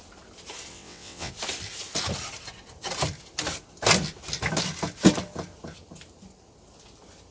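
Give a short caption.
Scattered knocks, thumps and rustling from someone moving about at the doorway of a wooden shelter.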